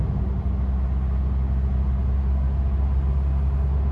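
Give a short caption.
Taxi engine and road rumble heard from inside the cabin while cruising, a steady low drone.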